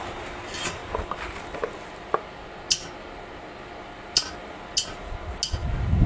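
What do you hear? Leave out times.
Scattered sharp metallic clinks and taps of steel rebar pieces and a hammer being handled on a concrete floor.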